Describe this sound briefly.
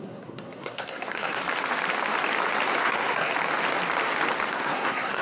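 Audience applauding.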